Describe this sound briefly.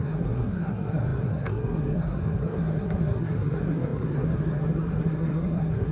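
Steady cabin noise inside an Airbus A319 airliner in flight: the drone of its turbofan engines and the rush of air past the fuselage, with a steady low hum.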